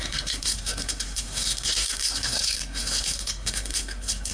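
Paper straw wrapper crinkling and tearing faintly as a straw is poked through it: a run of quick, soft paper crackles.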